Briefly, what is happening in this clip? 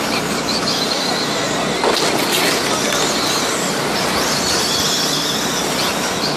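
Radio-controlled late model race cars running laps, their motors whining and rising and falling in pitch as they pass.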